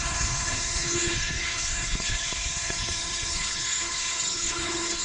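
Small handheld power sander running steadily against fiberglass, a constant whine over a hum.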